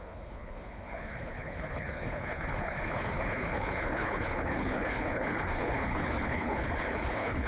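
A vehicle approaching: a steady rumble and rush that grows louder through the first half and then holds.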